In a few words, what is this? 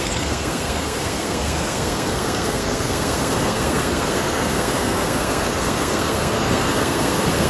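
stream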